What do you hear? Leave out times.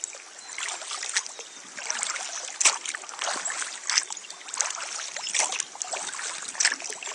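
Kayak paddling: paddle blades dipping and splashing in the water, with a dense run of small splashes and drips that swells and fades with each stroke.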